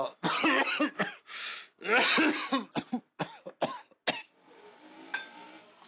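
A man coughing and clearing his throat in a string of short, harsh bouts. Near the end these give way to faint handling sounds with one small click.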